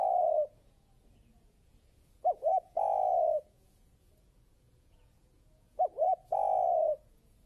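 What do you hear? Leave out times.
Spotted dove cooing.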